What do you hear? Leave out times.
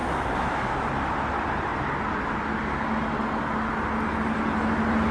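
Steady city road-traffic noise.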